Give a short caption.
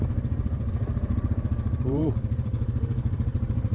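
ATV engine running steadily at low, even revs while the machine crawls down a rocky trail.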